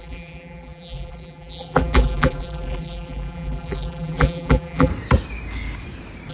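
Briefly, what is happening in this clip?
A series of sharp clicks and taps as cherries are pitted by hand over a plastic bowl.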